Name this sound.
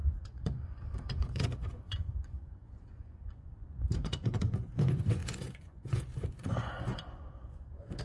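pliers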